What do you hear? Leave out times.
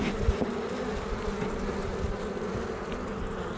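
Honey bees buzzing in a steady hum on a brood frame held close.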